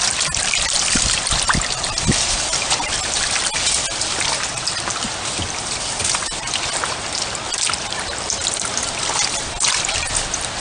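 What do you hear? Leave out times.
Shallow water trickling and splashing as hands work in it at the water's edge, with irregular small splashes.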